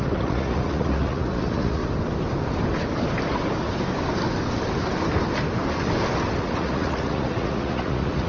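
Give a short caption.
Sea surf washing over a rocky shore, a steady rush of water noise, with wind on the microphone.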